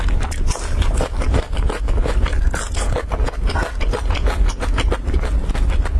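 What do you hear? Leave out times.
Close-miked chewing of saucy, glazed grilled food: fast, irregular wet mouth clicks and smacks with no pause. A steady low hum runs underneath.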